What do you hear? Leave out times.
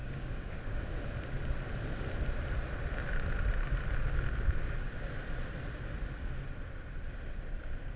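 Steady wind rushing and buffeting over a helmet camera's microphone during flight under an open sport parachute canopy, a Stiletto 150.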